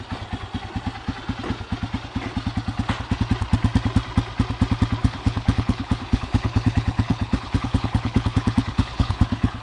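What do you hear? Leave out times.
Honda CRF150F's single-cylinder four-stroke engine idling steadily while it warms up after a cold start, an even, rapid chain of exhaust pulses.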